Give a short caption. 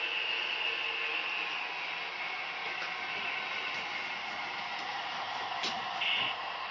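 HO scale model train running on the layout: a steady whir of motor and wheels on the rails, with a few light clicks.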